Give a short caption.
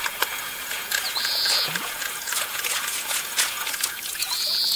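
Spinning reel being wound steadily, a whirring with light ticking, as the feeder is retrieved after a groundbait cast.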